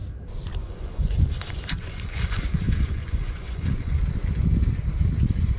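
Wind buffeting the camera microphone, heard as a steady low rumble, with a single sharp click about two seconds in.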